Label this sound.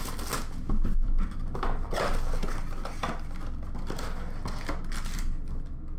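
card pack wrapper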